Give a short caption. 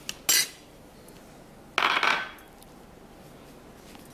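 A metal spoon clinks against a glass mixing bowl several times in quick succession, each clink ringing briefly. After a short gap of dead silence come a single sharp clink, a brief scrape, and a few scattered small clicks of kitchen utensils.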